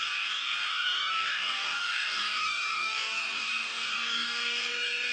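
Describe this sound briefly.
Vortex MiniRok 60 cc single-cylinder two-stroke kart engine at racing revs.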